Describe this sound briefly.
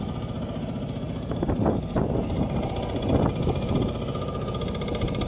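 Heavy construction machinery running with a rapid, steady rattle.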